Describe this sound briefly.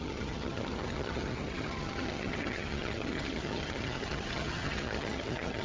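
Wind rumbling on the microphone and bicycle tyres rolling on a packed dirt trail while riding an e-bike, with a few light clicks.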